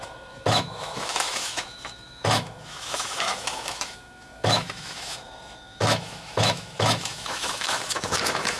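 Videojet 6530 thermal transfer overprinter making test prints on paper held under its printhead: about six sharp clacks at uneven intervals, with paper rustling between them.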